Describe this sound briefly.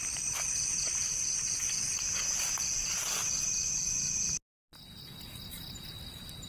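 Night-time insect chorus of crickets, a steady high chirring.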